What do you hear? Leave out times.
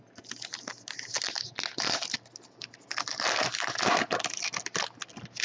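Foil wrapper of a trading card pack being torn open and crinkled by hand.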